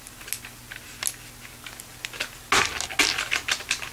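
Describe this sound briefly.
Plastic Lego bricks clicking and clattering as they are handled and set down on a wooden table.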